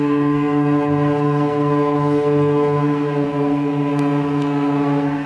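A cello bowed in one long, steady low note, held as a drone with many overtones.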